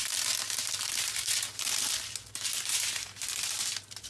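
Small plastic bags of diamond painting drills crinkling and rustling as they are handled and sorted by hand, in quick irregular bursts that die away near the end.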